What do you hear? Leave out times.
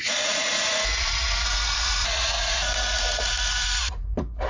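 A couple of short clicks.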